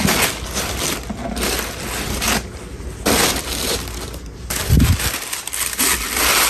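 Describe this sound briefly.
Tissue paper and wrapping rustling and crinkling as a boot box is opened and a boot unwrapped, in short repeated strokes.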